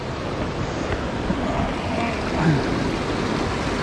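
Ocean surf washing in and out among the boulders of a rock jetty: a steady rushing wash of water.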